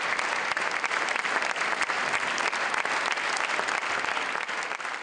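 Large theatre audience applauding: dense, steady clapping that begins to fade near the end.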